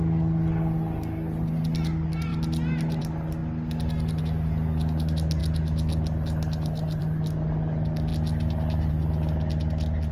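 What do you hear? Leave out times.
Squirrel gnawing the hard shell of a black walnut with its teeth.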